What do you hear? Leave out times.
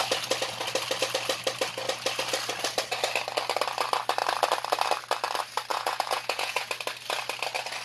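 Homemade side-loader pachinko ball lifter running, its steel pachinko balls clattering through the wooden feeder in a dense stream of rapid clicks over a steady low hum.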